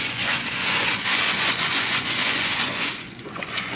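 A person chewing a mouthful of food close to the microphone: irregular soft crunching and crackling, quieter in the last second.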